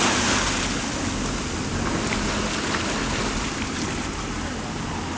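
An engine idling low and steady under water sloshing and wind noise on the microphone, with a few faint knocks.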